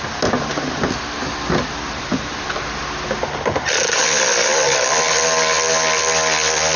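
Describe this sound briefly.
A few handling clicks and knocks.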